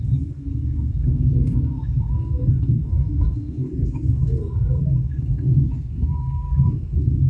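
Steady low rumble of a car's engine and tyres on the road, heard from inside the moving car, with a faint wavering hum above it.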